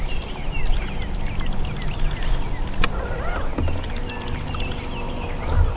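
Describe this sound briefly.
Open-air sound aboard a bass boat on a river.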